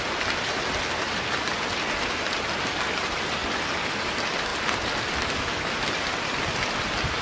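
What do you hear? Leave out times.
Steady rainfall.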